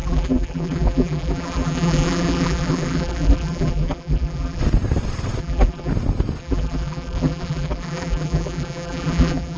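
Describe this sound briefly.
Motorcycle engine running at road speed under steady wind and road noise on a bike-mounted camera.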